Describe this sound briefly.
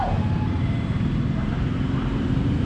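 Steady low rumble of travelling through town traffic on a road vehicle, engine and wind on the microphone, with other motorcycles passing.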